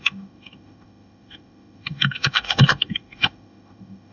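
Computer keyboard typing in short bursts of keystrokes: one run at the start, a longer one about two seconds in, and a few keys near the end.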